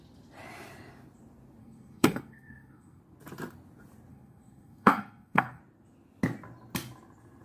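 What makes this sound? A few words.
chopping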